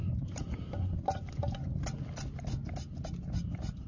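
Scattered light clicks and knocks of a frying pan and cooking gear being handled over a campfire, over a low steady rumble.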